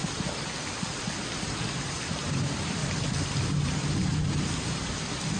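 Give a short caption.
Heavy rain pouring steadily onto wet paving and standing water.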